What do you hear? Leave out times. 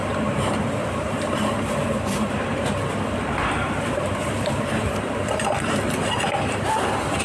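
Steady background hum of a dining room with light clicks and clinks of chopsticks and dishes.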